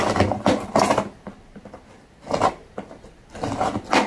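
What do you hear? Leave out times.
Adhesive tape being picked at and peeled off a cardboard parcel, in irregular short bursts of rustling and tearing with sharp clicks and pauses between.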